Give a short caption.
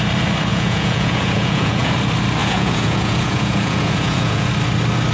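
Small Briggs & Stratton EXI engine of a motorized dump cart running steadily at idle.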